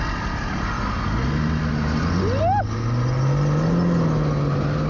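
80cc two-stroke motorized-bicycle engine running under way, its pitch rising over a couple of seconds as it speeds up and then holding steady, over a rushing wind noise. A short rising squeal cuts in about two and a half seconds in.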